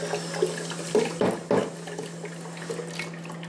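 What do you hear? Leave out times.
Iced coffee poured from a metal cocktail shaker full of ice into a plastic cup.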